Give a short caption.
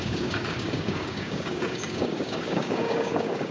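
Electric trolley car running on track, with steady wheel-on-rail noise.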